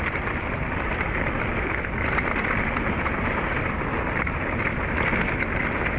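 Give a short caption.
Mountain bike riding noise on an action camera: a steady, muffled rush of wind over the microphone mixed with knobby tyres rolling over a dirt trail.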